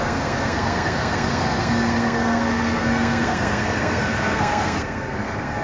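Loud, steady mechanical running noise, its high end dropping away about five seconds in.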